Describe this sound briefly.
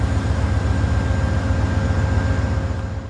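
Loud steady rumble of an Amtrak train standing at a station platform.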